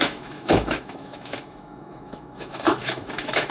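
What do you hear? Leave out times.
A cat scratching, clawing and biting at a cardboard box to get at the cat food inside, making irregular crackling, tearing clicks with a few sharp snaps.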